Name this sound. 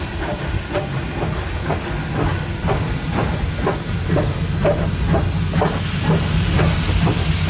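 steam locomotive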